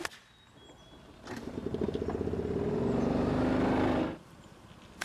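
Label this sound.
engine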